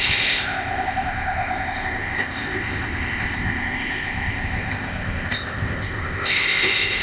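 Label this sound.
train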